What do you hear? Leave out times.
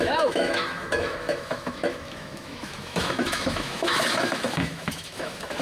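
Nigerian Dwarf goats bleating as they wait for hay.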